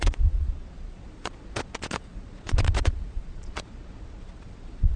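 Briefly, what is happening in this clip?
Small clicks and light scrapes in a few short clusters, with some dull low knocks: a dial test indicator and its holder being adjusted by hand against a lathe spindle.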